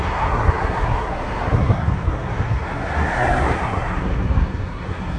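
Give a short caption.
Wind buffeting the microphone of a moving e-bike, a steady low rumble.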